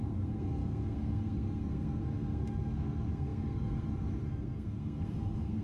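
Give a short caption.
Boeing 777-300ER's GE90-115B turbofan engines heard from inside the cabin, spooling up to takeoff thrust.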